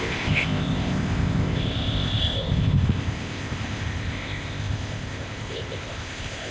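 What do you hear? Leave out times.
Busy street traffic: the engines of cars, auto-rickshaws and motorcycles running.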